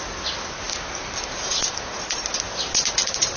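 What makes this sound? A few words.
wood fire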